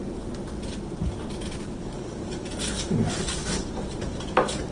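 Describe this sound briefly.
Kitchen knives peeling and cutting ripe persimmons: a few light taps of a blade on a wooden cutting board, with soft scraping and slicing between them.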